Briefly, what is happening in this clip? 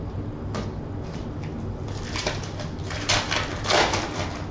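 Small ticks of trading cards being handled.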